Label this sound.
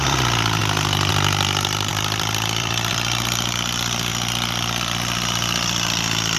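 tractor engine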